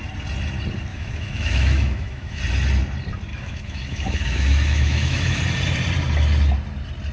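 Ford Econoline E350 motorhome's V8 petrol engine running just after start-up, swelling louder several times as it is revved and the motorhome starts to pull away.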